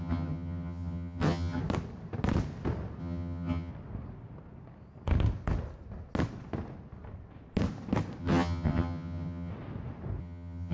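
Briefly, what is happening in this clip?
Aerial fireworks shells bursting in an irregular string of sharp booms, some single and some in quick clusters, with low rumbling between them.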